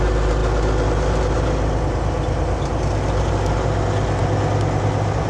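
Semi-truck engine and road noise heard from inside the cab: a steady low drone while rolling along the highway, easing a little in the second half.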